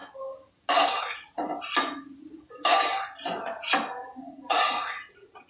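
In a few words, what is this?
spoon and pan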